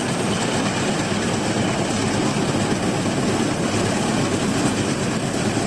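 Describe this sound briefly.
Punni Grain Cruiser combine harvester working through standing wheat. Its engine and cutting and threshing machinery make a loud, steady, dense mechanical clatter.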